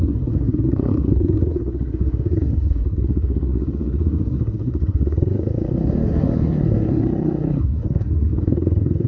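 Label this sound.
dirt bike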